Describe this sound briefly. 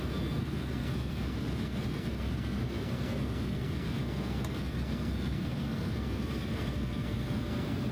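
Steady cabin noise inside an Embraer E170 airliner on final approach, heard from a window seat over the wing. It is the even rumble of its GE CF34 turbofans and the airflow, with a faint steady whine running through it.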